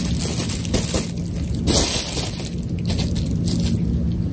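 Bubble wrap crinkling and crackling under a cat's paws as it steps and shifts on the sheet, with a few louder snaps about one and two seconds in.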